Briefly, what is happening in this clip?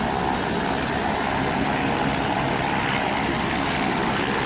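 Single-engine turbine helicopter running on the helipad with its rotor turning: a loud, steady drone of turbine and rotor that holds level throughout.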